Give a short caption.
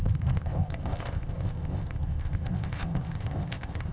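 Can-Am ATV engine running at a steady cruise, its pitch rising and falling a little with the throttle, under heavy wind rumble on the microphone and frequent ticks of tyres on a wet gravel track.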